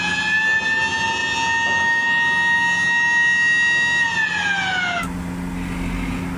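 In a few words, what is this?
hooter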